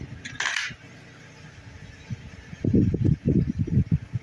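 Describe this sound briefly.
Handling noise from fingers turning an AA battery right at the camera's microphone.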